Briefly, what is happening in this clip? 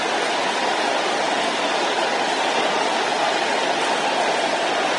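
A large congregation praying aloud all at once, many voices blending into one steady wall of sound with no single voice standing out.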